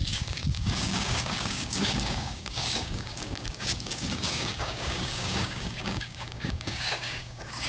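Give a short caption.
Bristles of a snow brush sweeping snow off a car in repeated scraping strokes.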